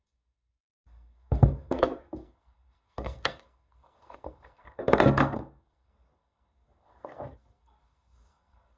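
Knocks, thuds and rustling as small items are handled and set down on a tabletop, coming in several separate bursts. The loudest bursts come about two seconds and five seconds in.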